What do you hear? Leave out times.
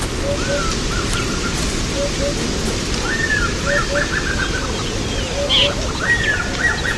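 Wild birds calling over a steady outdoor hiss.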